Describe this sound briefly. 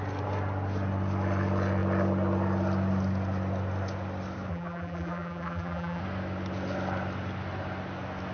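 Single-engine Cessna 182S propeller plane flying overhead.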